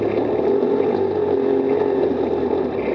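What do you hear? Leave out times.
Off-road buggy engine running steadily under way.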